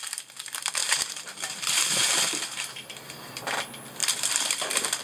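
Strip of small plastic bags of resin diamond-painting drills rustling as it is handled and spread out, with the tiny drills shifting and clicking inside. The handling is loudest about two seconds in and again near the end.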